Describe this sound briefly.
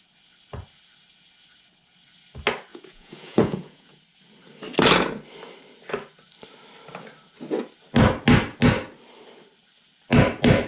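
A hammer tapping glued wooden ladder parts together on a workbench.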